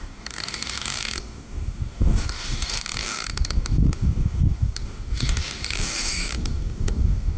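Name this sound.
fishing reel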